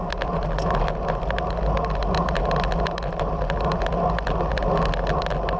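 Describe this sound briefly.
Steady wind rush on the microphone and tyre hum of a road bicycle rolling along asphalt at speed.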